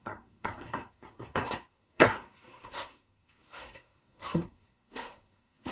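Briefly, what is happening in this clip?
Chef's knife cutting sun-dried tomatoes into small pieces on a cutting board: irregular knocks of the blade striking the board.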